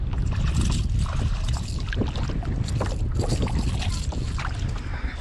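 Wind rumbling on the microphone of a kayak on the water, with water splashing and many small sharp knocks and clicks scattered throughout.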